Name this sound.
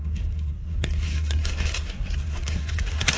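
plastic wrap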